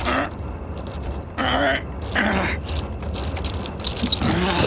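A man grunting and straining in three short bursts as he struggles against handcuffs chained in place, with the metal cuffs and chain rattling.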